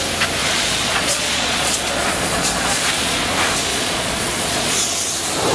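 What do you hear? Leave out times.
Compressed air hissing from an air-hose nozzle as it blows sawdust off a freshly routed MDF door panel, with scattered ticks of flying chips.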